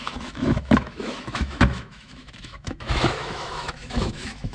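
Cardboard box being handled and its lid flap opened: scraping and rubbing of cardboard with several knocks.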